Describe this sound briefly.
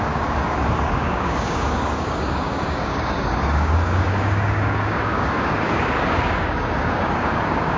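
Steady traffic noise from a wide multi-lane highway: the tyre and engine noise of many cars passing below.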